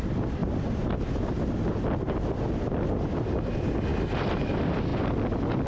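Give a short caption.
Steady wind noise buffeting the microphone of a moving motorcycle, with the bike's running and road noise underneath.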